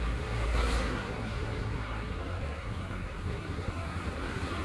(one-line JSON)
{"title": "Zhongyuan bridge, Jungli City - Traffic Noise", "date": "2013-09-16 14:24:00", "description": "Traffic Noise, Factory noise, Train traveling through, Sony PCM D50+ Soundman OKM II", "latitude": "24.96", "longitude": "121.23", "altitude": "138", "timezone": "Asia/Taipei"}